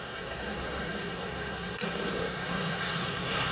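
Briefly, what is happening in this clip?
A smartphone handled and turned over in the hands: two sharp clicks.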